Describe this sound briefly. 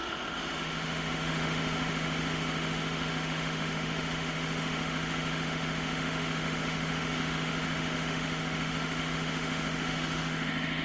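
Kubota V2203 four-cylinder 2.2-litre diesel engine running steadily at a constant speed on its stand.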